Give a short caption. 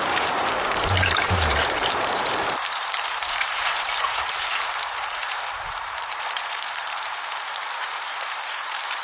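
Steady patter and dripping of falling wet precipitation on a surface, with scattered sharper single drops.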